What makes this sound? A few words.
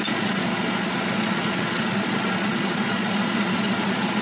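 frying steak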